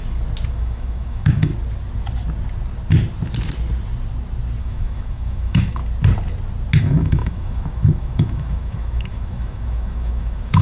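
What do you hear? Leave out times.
Click-type torque wrench clicking as it reaches its set torque of 192 inch-pounds (16 ft-lb) on the harmonic balancer's bolts: a scattered series of sharp clicks, some in quick pairs, over a low steady hum.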